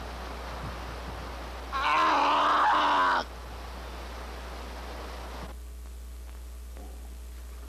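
A man lets out one loud, drawn-out groaning cry lasting about a second and a half, starting about two seconds in. It sits over a steady low hum.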